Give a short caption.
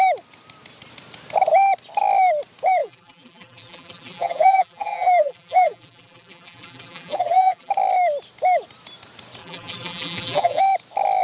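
Spotted dove cooing.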